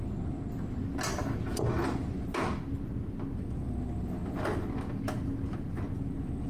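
Metal clunks and clicks as a power supply board in its sheet-metal housing is fitted back into a resuscitator. There are a few sharp knocks around one and a half to two and a half seconds in and two lighter ones around four and a half to five and a half seconds in, over a steady faint hum.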